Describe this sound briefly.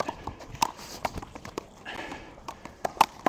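Handball rally: a small rubber handball being slapped by hand and smacking off the wall and court, in a string of irregular sharp smacks.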